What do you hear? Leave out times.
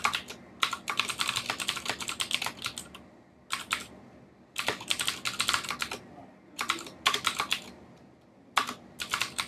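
Typing on a computer keyboard: quick runs of keystrokes in bursts, with brief pauses between them.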